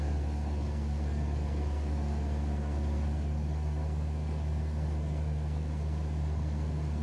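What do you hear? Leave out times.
Cessna 172's piston engine and propeller droning steadily and loudly, with an even low hum and no change in pitch.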